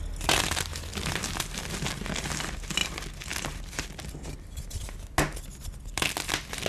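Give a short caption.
Blocks of gym chalk being crushed and crumbled in the hands: dense gritty crunching with sharp snaps as pieces break off.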